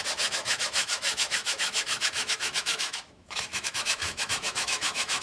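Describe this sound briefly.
60-grit sandpaper rubbed by hand in fast back-and-forth strokes over a wooden handsaw handle, stripping off the old lacquer. The strokes are rhythmic and scratchy.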